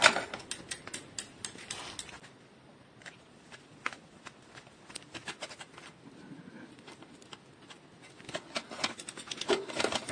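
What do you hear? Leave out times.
Rapid metallic clicking and ticking in bursts from a mountain bike's chain, chainrings and front derailleur as the drivetrain is worked by hand.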